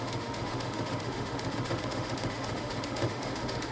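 Home sewing machine running steadily at speed, sewing a dense zigzag satin stitch: an even motor hum with rapid, regular needle strokes.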